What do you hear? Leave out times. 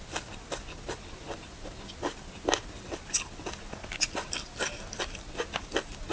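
Close-miked eating.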